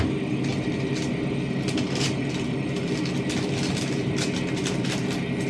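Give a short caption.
A train running.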